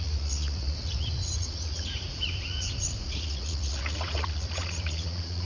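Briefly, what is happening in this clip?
Outdoor ambience: a steady high-pitched insect drone with many short bird chirps scattered through it, over a faint low rumble.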